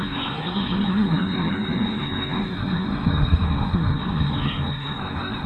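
Wind rumbling irregularly on the microphone over steady outdoor noise, with a faint steady high-pitched tone.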